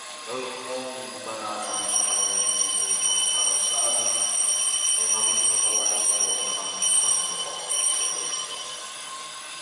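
Voices singing or chanting in a church, with a steady high-pitched whine that joins about one and a half seconds in and fades out near the end.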